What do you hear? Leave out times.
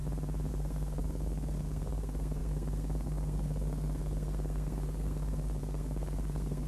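Steady low hum with faint hiss, unchanging, and nothing else heard.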